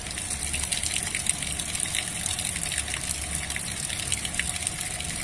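Steady rush of water flowing at a dam spillway, a continuous splashing hiss. A low hum runs underneath until about three and a half seconds in.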